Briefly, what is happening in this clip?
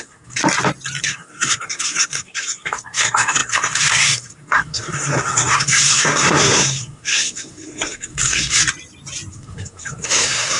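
Plastic packaging crinkling and rustling, with light clicks and clinks of small parts as an air rifle's action is handled.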